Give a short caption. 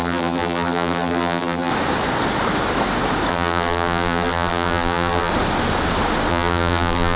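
Juvenile Blakiston's fish owl calling.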